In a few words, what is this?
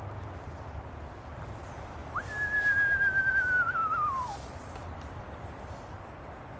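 human whistle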